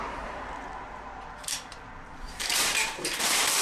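Coin lock of a supermarket shopping trolley clicking open with a plastic trolley token, then the wire trolley rattling and clattering as it is pulled out of its nested row.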